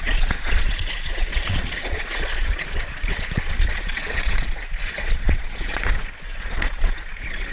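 Shallow creek water sloshing and splashing irregularly as someone wades through it, with many small splashes over a low rumble.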